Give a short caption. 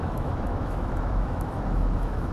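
A motor vehicle passing close by.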